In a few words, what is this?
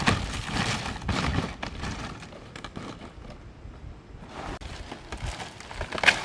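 rustling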